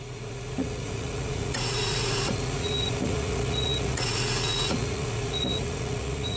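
Hospital medical equipment running at a bedside: a steady hum, a short high beep repeating a little under once a second, and a sharp click followed by a hiss of air about every two and a half seconds. It fades in just after the start.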